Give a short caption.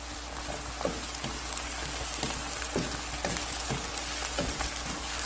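Diced onion and tomato sizzling steadily in hot oil in a frying pan.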